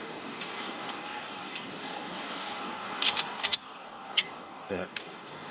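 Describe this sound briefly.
Steady rushing noise that swells slowly.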